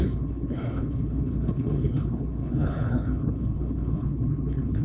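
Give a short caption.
A person breathing hard against the burn of very hot sauce.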